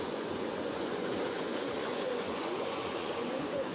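Shallow sea water washing in at the shoreline: a steady rushing wash of small waves that rises in level just after the start.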